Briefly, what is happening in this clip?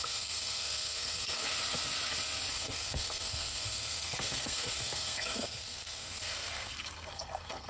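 Sliced scallions sizzling in oil in an earthenware pot, with utensil knocks and stirring against the pot.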